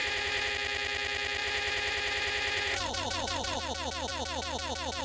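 A man's shouted voice chopped into a rapid stutter loop: one short fragment repeats about ten times a second. About two and a half seconds in, the loop switches to a fragment that falls in pitch on each repeat, about seven times a second.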